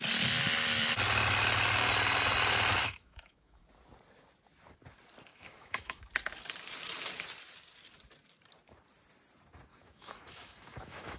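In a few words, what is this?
reciprocating saw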